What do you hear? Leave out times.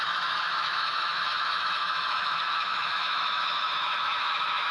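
HO-scale model train running on the track: a steady mechanical rattle and clatter of the wheels and the locomotive's motor and gears.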